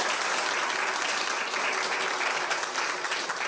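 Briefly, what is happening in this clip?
Audience applauding together.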